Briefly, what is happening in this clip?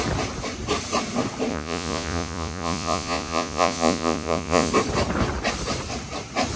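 BR Standard Class 4MT 4-6-0 No. 75078 working hard up a steep gradient, its two-cylinder exhaust beating in a steady, rapid rhythm over a hiss of steam, heard from a carriage window behind the engine.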